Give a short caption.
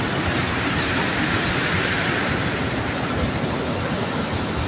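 White Nile rapids: fast white water rushing over and around rocks, a steady, unbroken rushing noise.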